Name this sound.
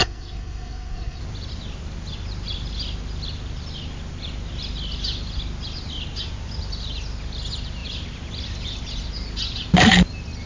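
birds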